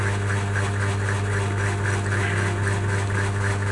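A steady low hum with no other events: an unchanging background drone that also runs under the narration.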